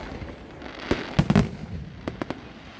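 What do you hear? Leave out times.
Fireworks display.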